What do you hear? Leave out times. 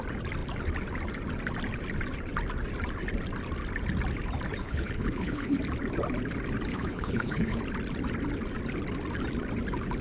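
Running water, a continuous rushing and trickling ambience used as a background sound track.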